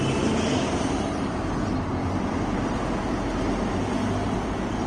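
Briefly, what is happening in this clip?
Street traffic: a steady rumble of cars passing.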